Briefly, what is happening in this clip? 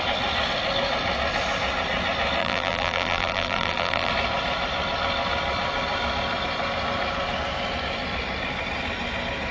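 O scale Atlas GP7 model diesel locomotives running with LokSound sound decoders: a recorded diesel engine sound playing steadily through the models' onboard speakers, gradually fainter as the train passes.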